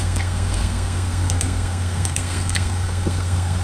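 Sharp clicks from a computer mouse, scattered irregularly and some in quick pairs, over a steady low hum.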